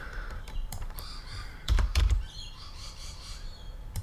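Scattered clicks of a computer keyboard and mouse, with two louder knocks close together about two seconds in.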